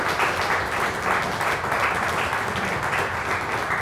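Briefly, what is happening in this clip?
Audience applauding.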